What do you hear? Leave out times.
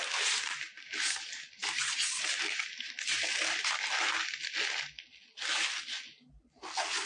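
Rustling and crinkling of a Godox octagon softbox's black fabric being handled with gloved hands, in long bursts.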